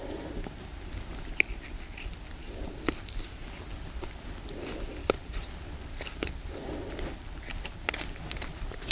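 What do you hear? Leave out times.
Small hunting knife slicing the breast meat off a skinned wild duck: faint wet cutting and tearing of flesh and skin, with scattered small clicks.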